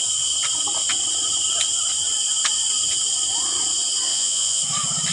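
Steady, high-pitched insect chorus in the trees at dusk. A low motor hum comes in near the end.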